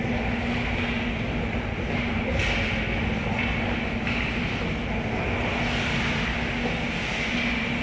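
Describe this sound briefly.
Ice hockey play on an indoor rink: skates scraping and carving on the ice, with a few sharp stick or puck clacks.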